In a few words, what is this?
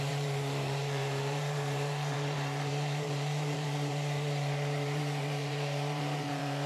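sander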